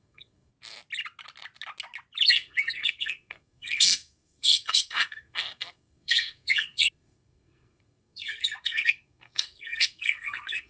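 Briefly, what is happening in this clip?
Budgerigar chattering in bursts of chirps and warbles.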